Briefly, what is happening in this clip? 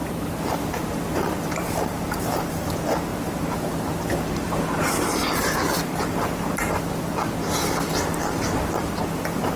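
Close-up mouth sounds of a man eating jjamppong noodle soup with chopsticks: many small chewing clicks and smacks.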